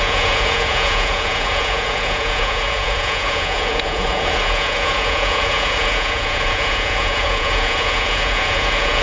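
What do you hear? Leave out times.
Yamaha Ténéré motorcycle's engine running steadily at cruising speed, with wind rushing over the helmet-mounted camera.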